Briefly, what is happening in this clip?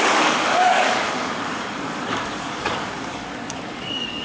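A car's engine hum and road noise heard from inside the moving car.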